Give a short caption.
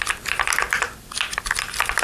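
Mechanical keyboard keys clacking under fast finger typing close to the microphone.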